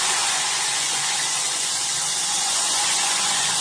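Chilled ghevar batter poured in a thin stream into very hot ghee, frying with a loud, steady sizzle as the ghee froths up across the pot.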